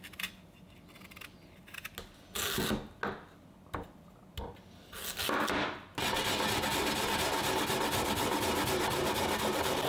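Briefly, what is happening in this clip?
Daikon radish grated on a metal grater.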